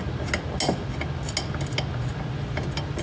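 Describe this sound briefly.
Scattered small metallic clicks and ticks from nuts and bolts being fitted by hand to a ball joint on the upper control arm.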